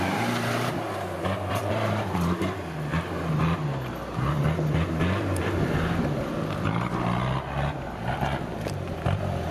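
Off-road 4x4 vehicle's engine revving up and down over and over as it works hard, with scattered knocks through it.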